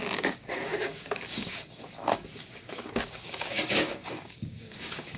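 Zippered hard-shell gimbal case being unzipped and opened by hand: a run of short rasping pulls and light knocks about a second apart as the lid is worked open.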